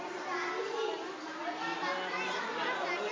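Indistinct chatter of several overlapping voices, children's voices among them.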